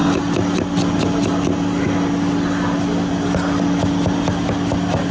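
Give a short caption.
Large kitchen knife chopping onion on a wooden chopping block in a quick run of sharp strikes. A steady low hum sits underneath.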